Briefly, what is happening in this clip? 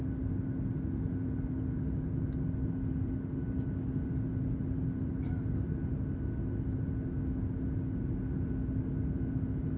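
Aircraft cabin noise during descent to landing: a loud, even rush of engine and airflow noise with a steady low hum through it.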